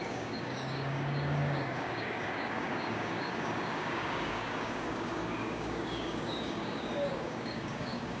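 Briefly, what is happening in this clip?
Lone electric locomotive running light along the track, giving a steady rail running noise.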